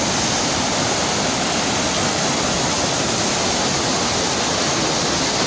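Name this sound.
river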